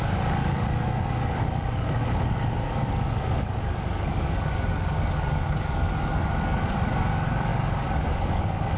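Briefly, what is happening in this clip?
Motorcycle engine running at moderate revs, its note drifting gently up and down with the throttle, over a steady rush of wind and road noise.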